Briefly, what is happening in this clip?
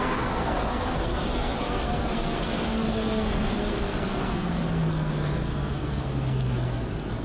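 Riding noise of an electric bike on a wet road: steady rush of wind and tyre hiss.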